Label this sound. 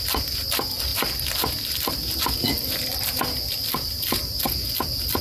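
knife chopping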